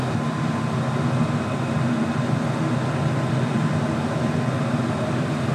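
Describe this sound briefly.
A steady low mechanical hum, even throughout, with a faint high tone running above it.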